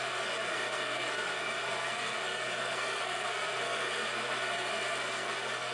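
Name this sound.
lathe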